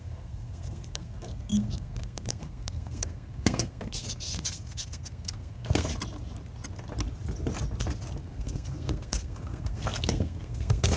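Hand-held quick-disconnect coupler tools worked onto a fuel pump module's quick-connect fuel-line fitting: irregular clicks, scrapes and rattles of plastic and metal, busiest about three and a half seconds in and near the end.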